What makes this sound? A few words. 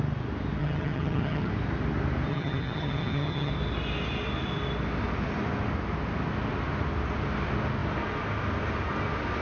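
traffic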